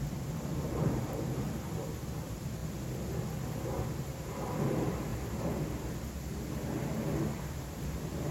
Sound effects > Vehicles
AEROJet-Samsung Galaxy Smartphone, CU Pass Overhead in Rain 01 Nicholas Judy TDC
A jet passing overhead in rain.
jet, overhead, pass, Phone-recording, rain